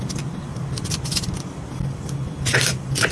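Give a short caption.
Kitchen knife cutting bell peppers on a wooden chopping board: a long run of crisp, irregular cuts and taps of the blade on the board, some coming in quick clusters.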